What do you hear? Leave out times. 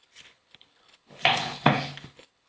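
A round wooden bread board and kitchen utensils being handled and set down: a few short knocks and scrapes, separated by quiet.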